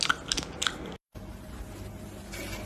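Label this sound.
cat chewing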